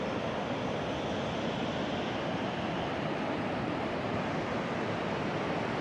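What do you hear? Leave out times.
Steady rushing of water in the valley below, an even hiss without breaks.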